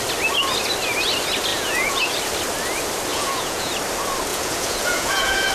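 Outdoor morning ambience of small birds chirping over a steady hiss, then a rooster crowing near the end, fainter than the crows around it.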